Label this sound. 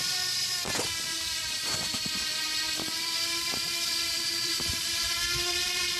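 RC airplane motor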